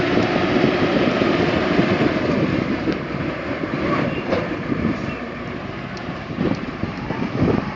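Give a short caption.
Heli ZL35E wheel loader's diesel engine working under load as it pushes brush.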